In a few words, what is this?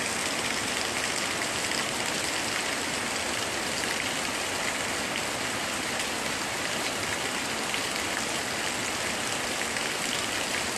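rain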